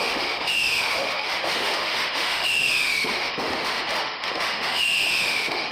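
Firecrackers and fireworks going off in a dense, continuous crackling barrage, loud throughout. A short falling whistle repeats every second or two over it.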